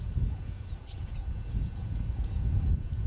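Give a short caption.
Savanna field ambience.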